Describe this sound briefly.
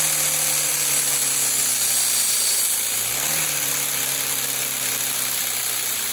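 LEGO vacuum engine running at high speed.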